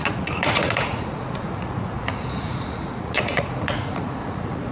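Small metal clicks of a wrench working the mounting screws of a fuel cock on a plastic fuel tank as they are tightened: a quick cluster of clicks in the first second and another a little past three seconds in.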